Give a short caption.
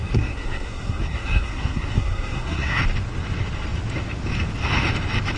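Wind rumbling on the microphone.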